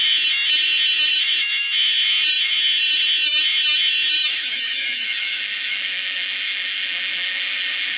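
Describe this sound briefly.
Cox Medallion .051 two-stroke glow engine with an RC throttle carburettor running with a painfully high-pitched whine.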